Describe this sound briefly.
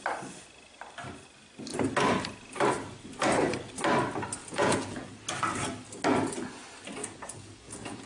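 Old cast-iron treadle sewing machine being pedalled.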